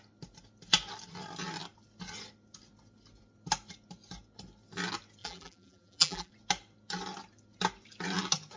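Long metal spoon stirring broth and collard greens in the inner pot of an electric pressure cooker: irregular swishing strokes broken by sharp clinks and scrapes of the spoon against the pot.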